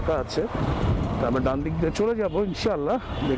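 A man talking in Bengali, with wind and road noise from a moving motorcycle in city traffic underneath.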